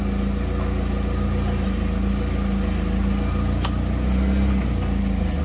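Forklift engine running steadily while lifting a load, a little louder about four seconds in, with one sharp metallic click just before that.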